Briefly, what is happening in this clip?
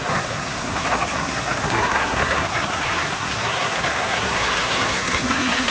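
Motorcycle riding at speed: wind rushing over the microphone with the engine running underneath.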